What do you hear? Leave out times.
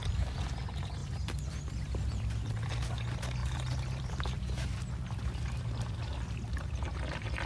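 Elephant calf drinking milk from a large hand-held bottle: the milk gurgles and sloshes as it sucks, with scattered sharp clicks.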